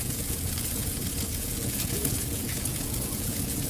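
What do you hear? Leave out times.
Wood fire burning in a fireplace: a steady hiss and low rumble with scattered small crackles and pops.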